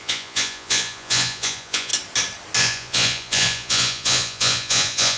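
Hammer blows on a combination wrench set against a core plug (freeze plug) in a cast-iron engine block, driving the plug out. There are about three sharp metallic strikes a second at a steady pace, each ringing briefly.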